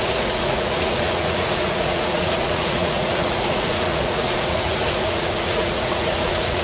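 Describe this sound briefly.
A steady mechanical hum over a constant hiss.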